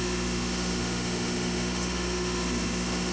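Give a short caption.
Small electric pump running with a steady buzzing hum.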